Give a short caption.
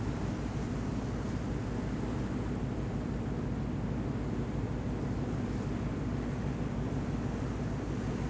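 Steady rush of wind and sea on the open deck of a moving car ferry, with a low, even hum underneath.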